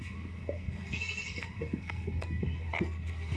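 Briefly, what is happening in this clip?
Sharp knocks and slaps of a brick mould and wet clay worked on the ground.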